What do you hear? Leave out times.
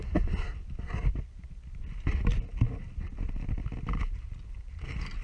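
Water sloshing and slapping against a kayak hull in uneven bursts.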